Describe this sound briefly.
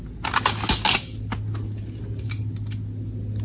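Telescopic aluminium ladder being collapsed.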